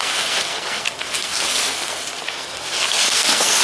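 Rustling of a poncho tarp's fabric as it is handled and lifted, loudest about three seconds in, with light footsteps in leaf litter.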